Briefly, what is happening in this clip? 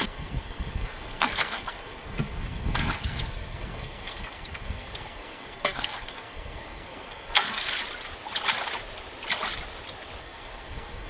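Steady rush of water pouring out of a fish-pond sluice gate.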